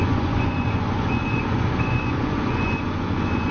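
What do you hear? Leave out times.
The Detroit Diesel 6-71 two-stroke six-cylinder diesel of a 1985 Autocar KM64F truck runs steadily as the truck is driven.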